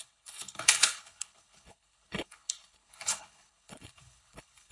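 Irregular light clicks and knocks of multimeter test probes and leads being handled and repositioned. The loudest cluster comes about a second in, another about three seconds in, and a soft knock follows a little after four seconds.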